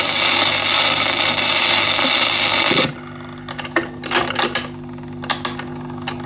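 The record playing through the Dansette's speaker cuts off abruptly a little over two seconds in. The changer mechanism then clicks and clunks as the tonearm lifts and swings back to its rest, over the steady hum of the turntable motor.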